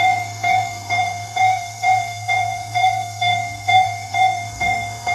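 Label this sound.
crossing bell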